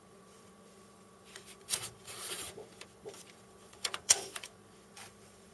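An empty 3.5-inch hot-swap drive tray being slid back into its bay in a Supermicro tower server chassis, with a sliding rustle about two seconds in and sharp clicks about four seconds in as the tray handle latches shut. Under it, the steady hum of the running server's fans.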